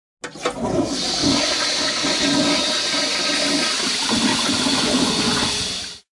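Toilet flushing: a rush of water that starts with a few knocks under half a second in, runs for about six seconds, and cuts off abruptly near the end.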